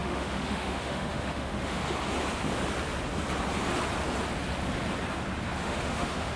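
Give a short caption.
Wind buffeting the microphone and water washing against a rocky shoreline: a steady rushing noise that swells and eases slowly, over a steady low rumble.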